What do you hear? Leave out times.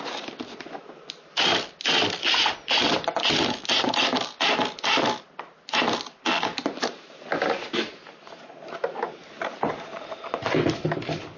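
Compact Milwaukee cordless driver run in short trigger bursts, driving fasteners into a plastic boat helm dash.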